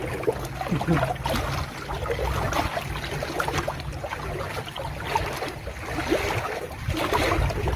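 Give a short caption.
Small waves lapping and splashing against a rocky lakeshore, an uneven wash of water over a steady low rumble.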